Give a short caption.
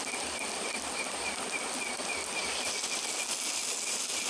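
Night insects trilling steadily, a rapid pulsing chirp with a thin, higher steady whine above it, over the faint crackle of a campfire.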